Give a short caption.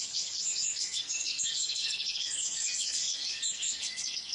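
A chorus of many songbirds singing at once, with overlapping chirps and fast trills that go on without a break.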